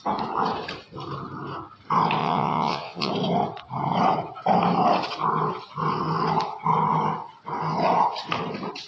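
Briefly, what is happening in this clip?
Young American Pit Bull Terriers growling in play while tugging on a ring toy.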